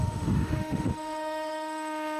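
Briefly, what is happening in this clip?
Electric motor and propeller of a small RC foam flying wing whining in flight, its pitch stepping down and up several times with the throttle.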